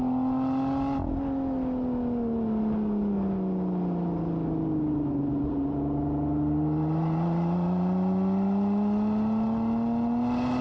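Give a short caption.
Engine of a track-day vehicle heard onboard, working up and down through the revs as it laps the circuit.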